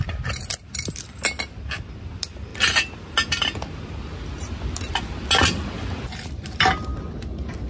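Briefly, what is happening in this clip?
Rusty steel bicycle parts (frame tubes, fork, chain) clinking and knocking against each other and the pavement as they are handled.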